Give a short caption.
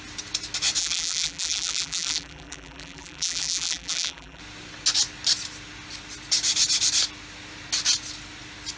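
Sanding stick rubbing back and forth on a small plastic model-kit part, in short runs of quick scraping strokes with pauses between them.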